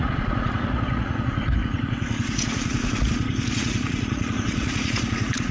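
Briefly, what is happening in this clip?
Bajaj Pulsar 220F's single-cylinder engine running steadily at low road speed.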